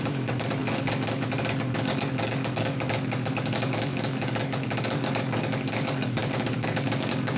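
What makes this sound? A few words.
motorcycle engine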